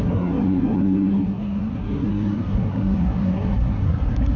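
Nissan 350Z's 3.5-litre V6 heard from inside the cabin, pulling in gear with its pitch climbing slowly, then easing off about three seconds in, with road noise underneath.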